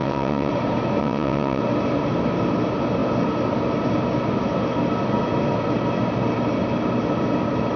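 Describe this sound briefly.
A steady mechanical hum with several constant tones in it, unchanging throughout.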